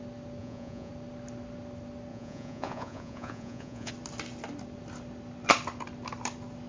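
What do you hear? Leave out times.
Plastic cassette tape and cassette cases clicking and clattering as they are handled.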